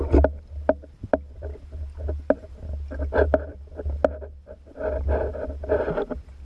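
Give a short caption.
Underwater sound as picked up by a camera in a waterproof housing.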